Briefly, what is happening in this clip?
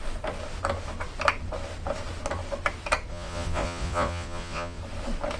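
Hand-tapping threads in an aluminium plate with a T-handle tap wrench: many irregular light clicks and ticks from the tap and wrench.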